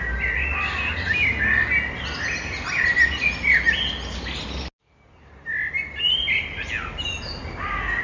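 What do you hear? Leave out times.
Chirping and twittering of small birds as a looped background track.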